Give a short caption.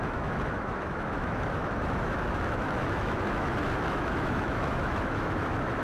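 Loud, steady rush of an FPV model aircraft in flight, picked up by its onboard camera: wind over the airframe mixed with motor noise.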